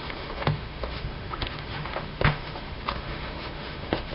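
Bone folder pressing and rubbing along the glued edges of a paper pocket on a journal page: faint scraping with about five small, sharp taps spread through it.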